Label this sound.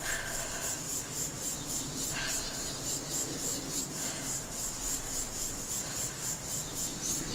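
insects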